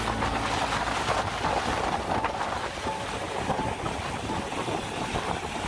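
Heavy surf breaking and washing up the beach, with wind buffeting the microphone.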